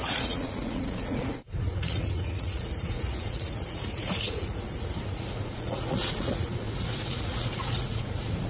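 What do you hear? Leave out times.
Insects chirring in one steady, unbroken high-pitched drone.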